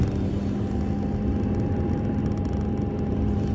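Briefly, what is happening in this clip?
Car engine and road noise heard from inside the cabin while driving, a steady rumble with the engine note rising and falling as the speed changes.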